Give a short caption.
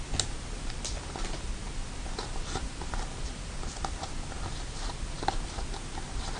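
A stack of glossy hockey trading cards being flipped through by hand: faint, scattered clicks and slides of card against card, with a few sharper snaps.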